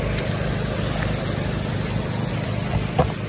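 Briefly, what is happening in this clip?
A steady low mechanical hum with a few faint clicks.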